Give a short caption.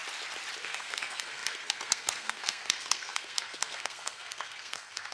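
Audience applauding: a dense patter of many hands clapping.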